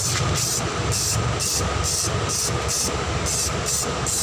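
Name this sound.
spray can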